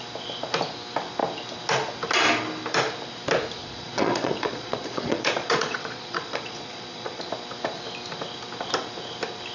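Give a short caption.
Irregular clicks and light knocks of hand work on a motorcycle: Phillips screws being taken out and a black plastic cover panel pulled off. A few louder knocks stand out.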